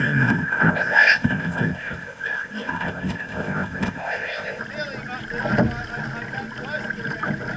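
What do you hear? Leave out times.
Choppy lake water splashing and slapping against a small boat's hull close to the microphone, in irregular surges, with wind buffeting the microphone.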